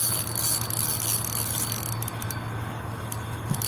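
Spinning rod and reel working a hooked bullhead: faint, irregular clicks and handling noise from the reel over a low hiss, the clicks thickening about halfway through.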